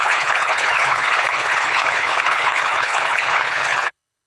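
Audience applauding, steady dense clapping. It cuts off abruptly to complete silence about a second before the end.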